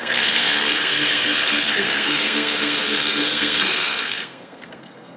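Power ratchet running for about four seconds, spinning out a rear brake caliper bracket bolt, then stopping suddenly.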